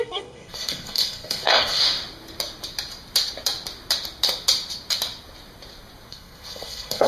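A small dog and a toddler scrabbling on a hardwood floor: irregular light clicks and taps, thickest in the first half, with two louder taps near the end.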